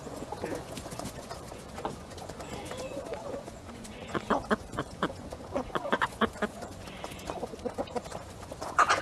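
Chickens clucking faintly, with a run of short clucks and pecking clicks in the middle and one sharper sound near the end.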